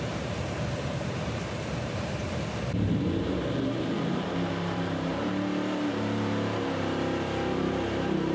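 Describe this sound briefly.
A 427 cubic inch LS V8 running on an engine dyno. It runs steadily.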